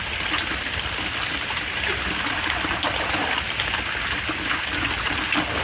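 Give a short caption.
Light rain falling in the dark: a faint steady hiss with a few scattered drops ticking.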